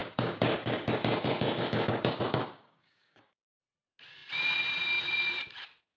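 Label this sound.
cordless drill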